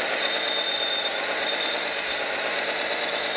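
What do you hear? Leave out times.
A 1/14-scale RC construction model's motors running, their whine rising and falling in pitch again and again as the machine speeds up and slows while working.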